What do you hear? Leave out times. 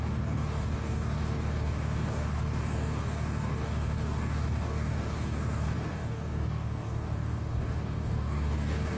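Hydraulic scrap car baler and grapple loader running with a steady low machine hum.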